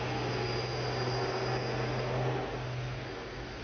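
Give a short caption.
Heavy diesel trucks passing on a wet road, engines running steadily under load, with tyre noise on the wet surface.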